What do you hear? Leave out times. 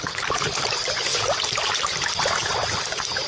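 Choppy sea water lapping and splashing right at a microphone held at the surface, a continuous patter of small slaps and trickles.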